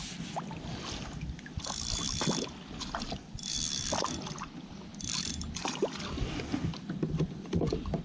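Handling noise from an angler fighting a bass with a spinning rod and reel in a sit-on kayak: scattered knocks and clicks against the hull and tackle, with three short hissy bursts in the first half.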